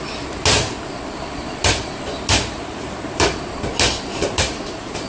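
A series of about seven sharp thumps at uneven intervals, the first about half a second in being the loudest: a small plastic ball being thrown and bouncing off the floor and walls.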